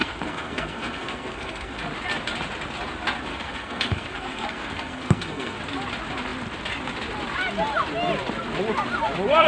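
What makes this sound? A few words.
shouting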